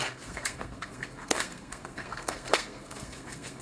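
Scattered light clicks and taps of small plastic pieces: miniature toy groceries set down on a tabletop and a plastic capsule ball being handled as it is opened.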